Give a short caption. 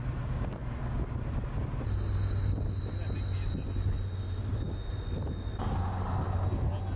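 Toyota AE86's engine and exhaust heard from inside the cabin while driving: a loud, steady low drone, with wind noise, that shifts in pitch at a few abrupt cuts.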